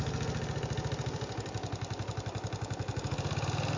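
Small motorcycle engine running at low speed with a steady, rapid low throb, getting a little louder near the end.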